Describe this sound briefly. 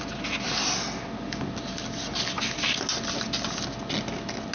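A sheet of paper being folded by hand: irregular rustles and slides, with sharp strokes as the creases are pressed flat.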